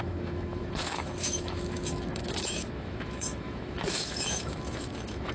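Right-hand punches in a boxing glove landing on a hanging heavy punch bag: two sharp thuds about three seconds apart, each followed by the bag's suspension chains jangling.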